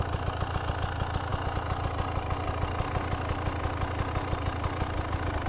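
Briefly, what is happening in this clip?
Husqvarna TE300 Pro's 300 cc two-stroke single-cylinder engine idling steadily on its stand, with an even, rapid beat of firing pulses.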